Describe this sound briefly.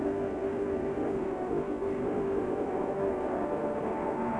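Multi-engine modified pulling tractor with several supercharged Chevrolet V8s running flat out under the load of the weight-transfer sled.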